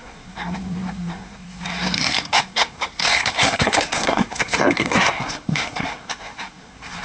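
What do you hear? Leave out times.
Scissors snipping into folded cardstock, a series of short cuts in runs with pauses between them.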